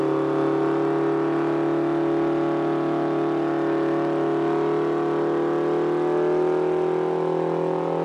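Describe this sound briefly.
Cockshutt tractor engine running hard and steady under heavy load as it pulls the sled down the track.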